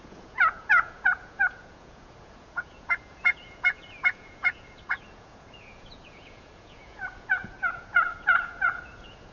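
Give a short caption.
Gould's wild turkeys calling.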